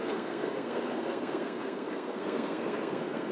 Sound effects > Natural elements and explosions
gusts on plastic net 2
Gusts on plastic net. A plastic net is set in a appropriated place under a stong wind during low tide.
wind, weather, storm, net, Villard, plastic, effect, windy, gust, field-recording, gusts, gale, natural